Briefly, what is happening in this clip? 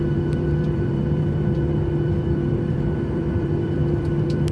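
Jet airliner engines and cabin noise heard from a window seat on the runway just after landing: a steady drone with a constant low hum and fainter whines above it.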